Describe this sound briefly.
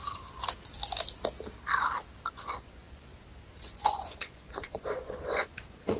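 Biting and chewing of raw aloe vera gel: many short clicks.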